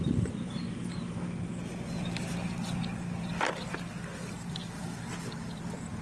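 Steps and rustling in dry grass stubble, then a single sharp knock about three and a half seconds in as a plastic bucket is set down on the ground, over a steady low hum.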